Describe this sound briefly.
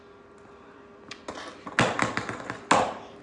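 Skateboard on a concrete floor during kickflip attempts: many sharp wooden clacks and knocks in irregular clusters as the deck is popped, flipped and slapped down and the wheels land. A faint steady hum runs underneath.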